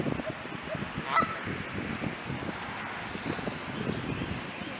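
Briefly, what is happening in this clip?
Canada goose honking.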